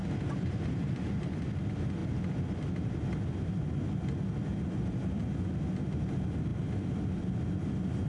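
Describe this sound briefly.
Cabin noise inside a Boeing 787-8 climbing out after takeoff: a loud, steady low rumble from its Rolls-Royce Trent 1000 engines and the airflow, heard from a window seat over the wing.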